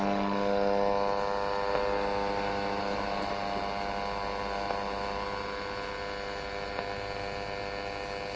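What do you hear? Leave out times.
Medium-wave AM radio receiver tuned between stations, giving a steady buzzing hum over static hiss.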